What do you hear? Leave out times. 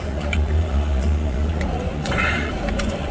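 Scattered crinkles and clicks of a paper takeaway bag being handled.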